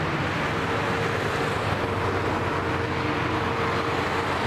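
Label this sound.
car traffic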